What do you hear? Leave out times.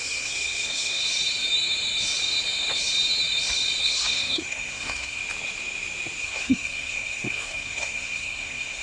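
Steady high-pitched drone of an insect chorus.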